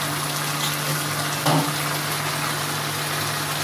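Chicken and pumpkin curry simmering in a pan over a low flame, a steady sizzling hiss over a low steady hum. A single sharp knock about one and a half seconds in.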